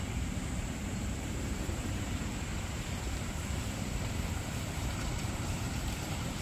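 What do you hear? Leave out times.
Ride-on 1-inch-scale train on 4.75-inch gauge track rolling toward the listener: a steady low rumble that grows slowly louder as it comes closer.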